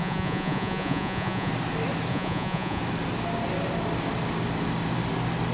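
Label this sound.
subway train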